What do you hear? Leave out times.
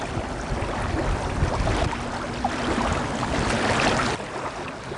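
Small lake waves lapping and washing against a rocky shore, in repeated surges, with wind on the microphone.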